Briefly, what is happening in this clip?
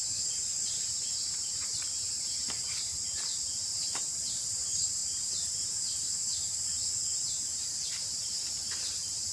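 Steady high-pitched chorus of insects, with a faint regular pulse, over a low background hum.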